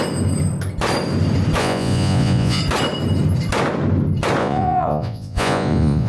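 CZ Scorpion 9 mm firing single shots in quick succession at steel gongs, about eight shots roughly a second apart. The hits leave the gongs ringing in several steady tones, different-sized gongs giving different notes.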